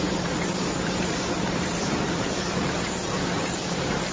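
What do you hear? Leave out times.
Hollow brass plug-pin production machine running, fed from a brass strip: a steady mechanical clatter with a constant low hum.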